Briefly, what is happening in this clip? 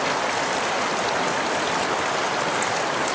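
Steady rush of fast-flowing river current with foam on its surface, sprinkled with small ticks and pops.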